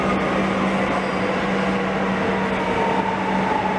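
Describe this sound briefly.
Metro train pulling out of the station, its electric traction motors whining upward in pitch as it accelerates away over rumbling wheels.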